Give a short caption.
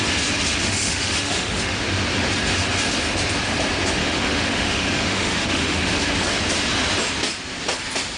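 Passenger train running at speed: the wheels clatter over rail joints in a fast, irregular clickety-clack over a steady rumble.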